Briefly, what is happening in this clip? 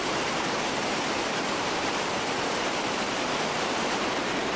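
Whitewater rapids rushing over boulders: a steady, unbroken rush of churning water.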